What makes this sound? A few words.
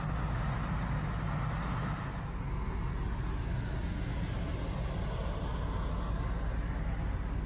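ship engine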